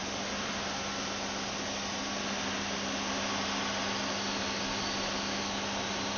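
Hartford HEP-2150 CNC bridge mill running, a steady motor hum under an even rushing hiss.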